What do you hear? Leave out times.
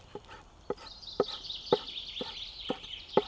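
A broad knife chopping chives on a wooden cutting board.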